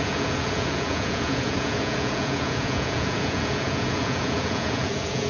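Dometic RV furnace running, its blower giving a steady rush of air with a low hum. The furnace is now lighting and running properly after a new sail switch and with the vent piece back in place.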